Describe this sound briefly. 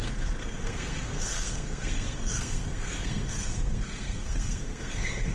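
Wind buffeting the microphone and tyre-on-pavement rumble from a bicycle moving along a road, with faint regular ticking throughout.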